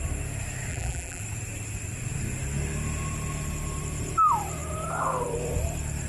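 A single animal call about four seconds in. It starts suddenly and loudly, slides down in pitch and wavers for about a second and a half, led in by a faint thin whistle. Under it runs a steady hiss.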